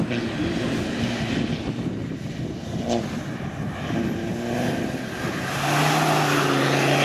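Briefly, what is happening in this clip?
Land Rover Defender 90's Td5 five-cylinder turbodiesel engine pulling under load as the car laps a dirt track.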